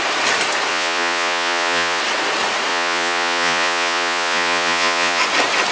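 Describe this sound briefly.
Steady rain falling, with a few isolated drips or knocks.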